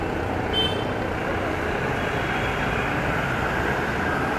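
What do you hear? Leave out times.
Steady road traffic of cars and motorbikes passing on a city street, with short vehicle horn toots.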